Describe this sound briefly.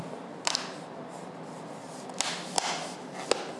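A handful of short, light clicks and taps of a screwdriver and hands on a laptop's base cover as its screws are driven back in, over a steady hiss.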